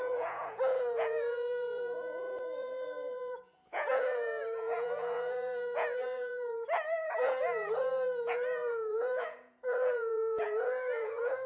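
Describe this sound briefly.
Siberian husky howling.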